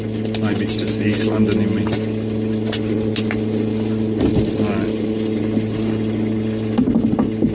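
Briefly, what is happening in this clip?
A steady low machine hum at one fixed pitch.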